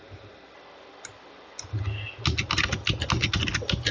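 Typing on a computer keyboard: after a quiet couple of seconds, a quick run of keystrokes, about ten a second, begins about halfway through.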